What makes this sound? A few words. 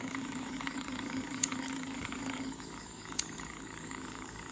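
scissors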